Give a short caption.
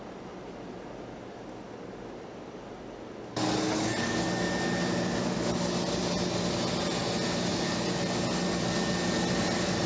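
Table saw cutting dados across an oak plank.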